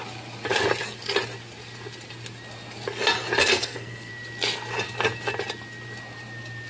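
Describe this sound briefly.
A metal fork scraping and clinking against crackled roast pork belly and the wire rack of a turbo broiler, in irregular clicks and scrapes, some sharper than others. A steady low hum runs underneath.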